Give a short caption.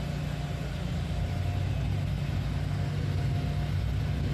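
An engine running steadily at idle.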